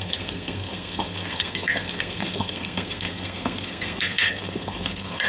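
Thick masala gravy simmering in a steel pot, with faint bubbling and popping, and a few sharp clicks in the last couple of seconds as chilli powder is spooned in.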